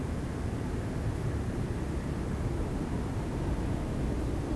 Berlin: Vermessungspunkt Friedelstraße / Maybachufer - Klangvermessung Kreuzkölln ::: 16.12.2010 ::: 01:27
Berlin, Germany, 16 December 2010